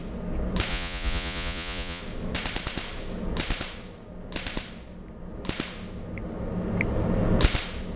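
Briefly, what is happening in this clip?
A tattoo-removal laser firing rapid pulses into tattooed skin, each pulse a sharp snap.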